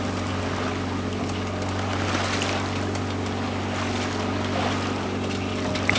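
A sailboat's inboard auxiliary engine running steadily with a low, even hum, under a constant hiss of water and wind. A few light ticks near the end.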